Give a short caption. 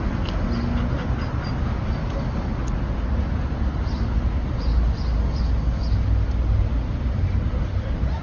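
Steady low rumble of road traffic, heaviest in the bass and unchanging throughout.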